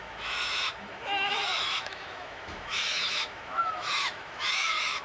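A bird calling five times in a series, each call harsh and about half a second long, over a steady background hiss.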